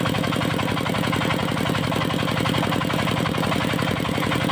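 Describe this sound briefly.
Diesel-powered, belt-driven circular saw of a mobile sawmill running steadily.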